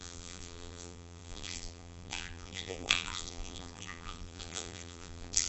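Water splashing and dripping as the face is wetted with handfuls of water, with several sharper splashes, the loudest about halfway through and near the end.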